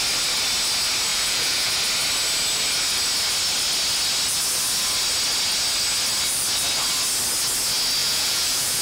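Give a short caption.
Angle grinder grinding a workpiece clamped in a vise: a loud, steady, high hiss of the disc on the material.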